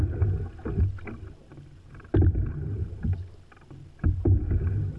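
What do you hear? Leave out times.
Paddling an open canoe: water splashing and gurgling along the hull.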